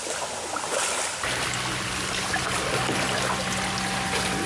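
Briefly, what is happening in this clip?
Canoe moving through water: light lapping and dripping with scattered small knocks and splashes from a paddle and the hull.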